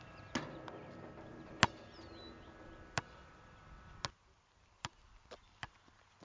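About eight sharp knocks at uneven intervals, the loudest about one and a half seconds in, over a low outdoor background.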